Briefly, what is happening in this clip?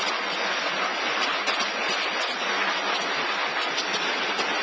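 Paper hamburger-box forming machine running: a steady, dense mechanical clatter and hiss.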